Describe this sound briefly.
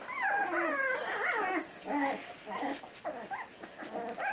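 A litter of red poodle puppies whining and whimpering together.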